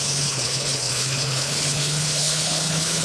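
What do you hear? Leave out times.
International Harvester turbocharged diesel hot-farm pulling tractor under full throttle hauling the pulling sled, its engine note sagging slightly as the load builds.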